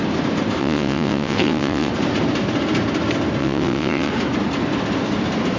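Steady rumbling drone of rooftop HVAC equipment running, with a couple of faint clicks from gauge-manifold hoses and fittings being handled.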